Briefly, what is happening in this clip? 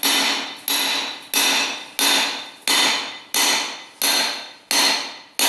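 Hand hammer striking a punch held in red-hot steel on a cast swage block, driving it through to open a hammer eye.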